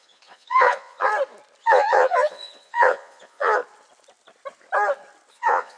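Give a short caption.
A pack of hare-hunting hounds giving tongue.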